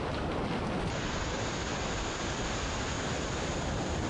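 Ocean surf breaking and washing up a sandy beach: a steady rush of water noise, with wind on the microphone.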